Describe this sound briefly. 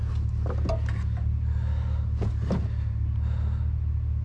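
Steady low hum of an idling engine.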